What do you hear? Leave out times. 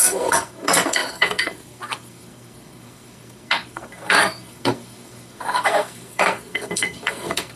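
Irregular clicks, clacks and scrapes of hard plastic and metal airsoft rifle parts being handled and set down on a table, as the gearbox of a DBoys M4 CQBR SD is worked out of its lower receiver.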